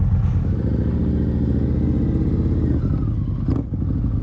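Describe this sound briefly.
Indian Challenger V-twin bagger running through a Freedom Performance Union 2-into-1 exhaust with a 4.5-inch slash-cut tip, ridden on a short loop. The loud exhaust note rises and falls with the throttle.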